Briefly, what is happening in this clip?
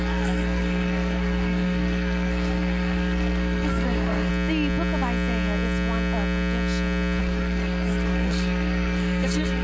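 Steady electrical mains hum, a dense stack of unchanging tones, with faint indistinct voices buried beneath it.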